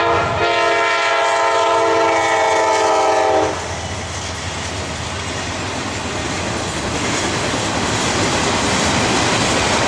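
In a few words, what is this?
freight train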